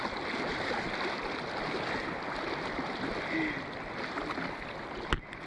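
Steady rush of the Kenai River's flowing water, with a single sharp click near the end.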